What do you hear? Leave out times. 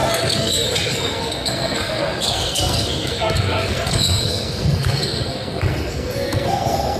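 Basketball game in a large, echoing gym: a ball bouncing on the hardwood court, with a steady stream of sharp knocks and players' voices calling out across the hall.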